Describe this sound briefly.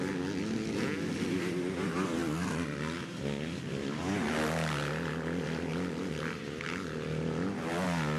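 Motocross bike engines revving hard as the bikes race past. The pitch rises and falls over and over as the riders work the throttle, and there is no let-up.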